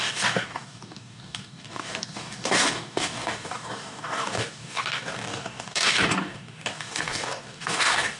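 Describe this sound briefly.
Hands opening a mail-order box and rummaging through its packaging: irregular crinkling, tearing and scraping, with sharp knocks here and there.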